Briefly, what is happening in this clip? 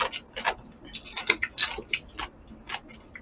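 Eating sounds, close up: a scatter of short, irregular clicks and smacks of chewing jokbal (braised pig's trotters) and of chopsticks handling the food.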